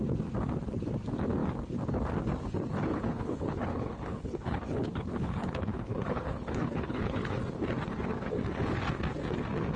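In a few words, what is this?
car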